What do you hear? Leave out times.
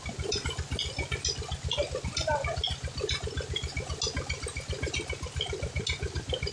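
Tubewell water gushing from the outlet pipe and splashing onto a man and a rope-strung charpai, over a steady, rapid low thumping.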